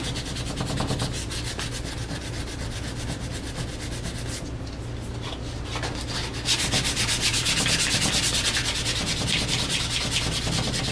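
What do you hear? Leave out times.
Hand-sanding a wooden rifle stock with 220-grit sandpaper: quick back-and-forth rasping strokes, leveling dried wood putty over a glued break.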